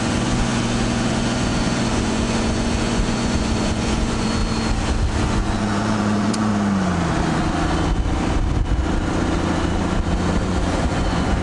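Inside the cab of a 2001 1500 pickup on the move: steady engine hum and road noise. The engine note drops in pitch about six and a half seconds in.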